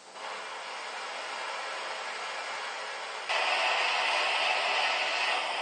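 Propane hand torch on a BernzOmatic cylinder burning with a steady hiss, being used to heat a copper pipe joint for soldering. About three and a half seconds in the hiss abruptly gets louder.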